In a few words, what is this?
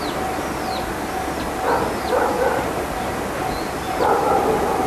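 dog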